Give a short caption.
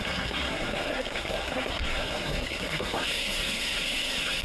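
A scuba diver breathing through an open-circuit regulator underwater.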